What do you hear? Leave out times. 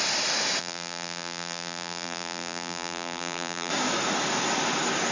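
Korean Air Airbus A380's jet engines running at taxi power, a loud steady whine and rush of air.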